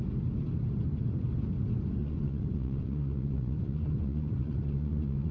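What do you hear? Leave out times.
Steady low rumble inside the cabin of an Airbus A330-900neo descending on approach: its Rolls-Royce Trent 7000 engines and the airflow over the fuselage, unchanging throughout.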